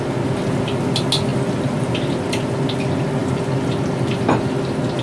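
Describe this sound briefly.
Starch-coated chicken pieces deep-frying in hot oil in a wok.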